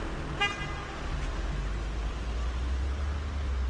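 Car driving in city traffic: steady low road and engine rumble that grows louder after about a second. A short single horn toot sounds about half a second in.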